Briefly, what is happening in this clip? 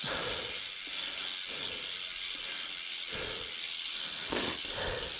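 Commencal Meta HT hardtail mountain bike rolling down a dirt trail: a steady hiss of tyre and wind noise, broken by irregular knocks and rattles from bumps.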